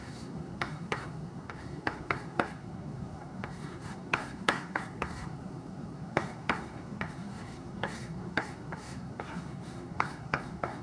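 Chalk on a blackboard as a formula is written out: a string of short, irregular taps and scratches.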